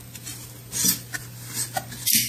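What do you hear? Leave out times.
Hands handling small plastic zip bags and a cardboard parts box.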